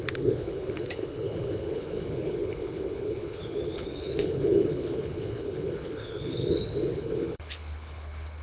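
Twig fire burning in a stainless steel twig stove: a steady rushing of flames with a few sharp crackles. It cuts off suddenly about seven and a half seconds in, leaving a faint low hum.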